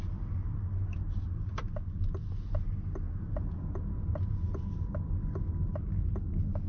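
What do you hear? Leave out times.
Low, steady road and tyre rumble inside the cabin of a moving 2024 Citroën C5 X plug-in hybrid.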